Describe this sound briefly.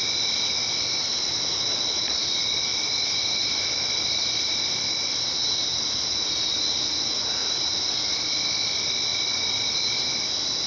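Night chorus of crickets and other insects: a steady high trill.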